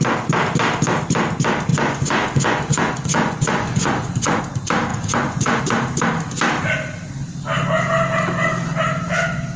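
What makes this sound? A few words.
cleaver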